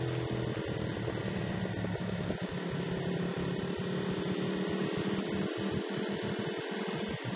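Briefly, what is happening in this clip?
Motorcycle engine droning steadily while riding, its pitch drifting gently up and down as the speed changes.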